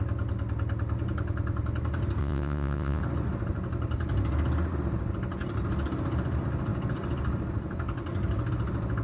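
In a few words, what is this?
car engine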